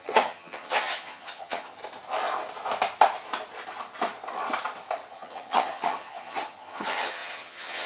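Hands opening a small cardboard blind box and pulling out the foil bag inside: irregular cardboard taps, scrapes and foil crinkles.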